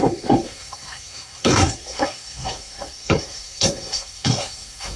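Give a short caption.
Wooden spoon stirring and scraping ground beef and chopped onion around a nonstick frying pan.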